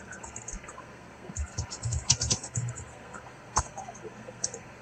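Typing on a computer keyboard, faint: a few key taps, a brief pause, then a quick run of keystrokes about one and a half seconds in, followed by a few scattered taps.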